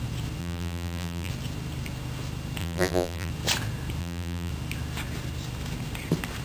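Maltipoo dogs playing: a couple of short high yips about three seconds in, with faint light taps and a sharp tap near the end.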